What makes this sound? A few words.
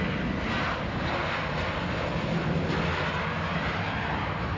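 jet engine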